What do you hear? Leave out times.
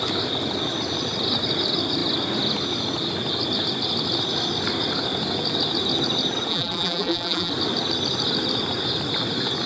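Steady chorus of night insects, a dense continuous trill.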